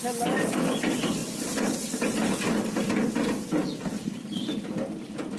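Irregular metallic clattering and rattling from a sheet-metal wheat thresher as it is pushed by hand over stubble, with dry crunching mixed in.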